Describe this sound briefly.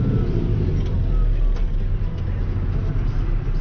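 Tractor engine running steadily under load, heard from inside the cab as the tractor pulls a loaded silage trailer up onto a silage clamp.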